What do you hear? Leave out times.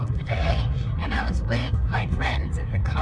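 Steady low rumble of road and engine noise inside a moving car's cabin, under a girl's voice talking throughout.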